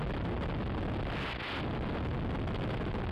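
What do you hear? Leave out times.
Loud, steady rushing noise from the onboard audio of a Bixler 2 FPV plane in flight: wind over the camera microphone, carried over the analog video link.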